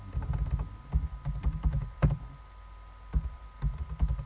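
Computer keyboard being typed on: irregular key presses and knocks, several a second, with one sharper knock about two seconds in.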